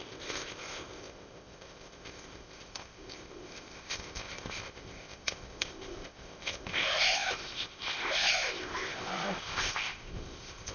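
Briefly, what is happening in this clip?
Camping gear being handled while a hammock is rigged.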